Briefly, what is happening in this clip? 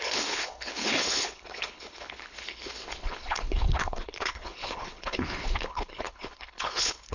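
Close-miked chewing of baked dynamite mussels eaten from the shell: many small wet mouth clicks and smacks, broken by a few longer, louder noisy bursts.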